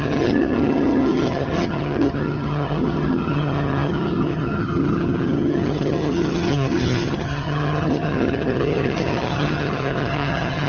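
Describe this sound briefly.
Yamaha YZ250's single-cylinder two-stroke engine, heard close up from on the bike, revving hard and dropping off again and again as the rider accelerates up the straights and jumps and shuts off into the landings and corners.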